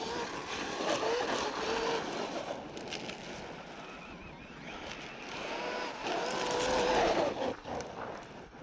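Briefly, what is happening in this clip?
Traxxas Maxx V2 RC monster truck's brushless motor and drivetrain whining, rising and falling in pitch as it accelerates and slows in three surges, over the hiss and crunch of tyres on loose gravel.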